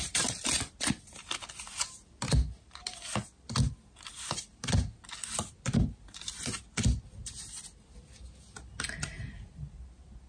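Tarot cards being dealt from the deck and slapped down onto a table one at a time: quick light clicks at first, then a sharp slap about once a second through the middle, fading to a few faint taps near the end.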